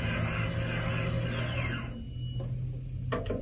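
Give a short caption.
Valve seat cutter turning in a cast-iron John Deere 6068 cylinder head.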